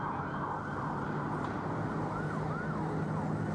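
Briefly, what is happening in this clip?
Police car siren sounding loudly.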